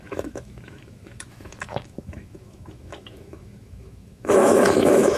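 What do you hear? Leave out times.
Close-miked mouth sounds of a person eating spicy tteokbokki rice cakes and noodles.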